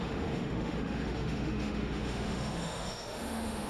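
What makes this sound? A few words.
garbage truck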